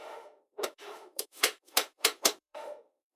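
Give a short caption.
Small magnetic balls clicking and snapping together as bars of balls are pressed into a slab: a dozen or more sharp clicks at irregular intervals.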